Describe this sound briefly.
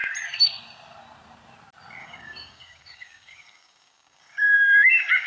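A songbird singing.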